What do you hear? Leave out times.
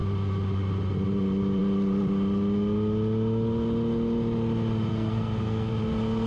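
Motorcycle engine running on the move with wind rush.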